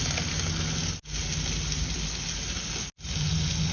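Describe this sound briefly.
Sliced onions sizzling and frying in an oiled nonstick frying pan while a wooden spatula stirs and scrapes them.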